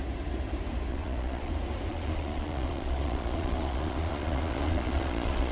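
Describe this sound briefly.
Freight cars of a Norfolk Southern mixed train rolling across a rail bridge.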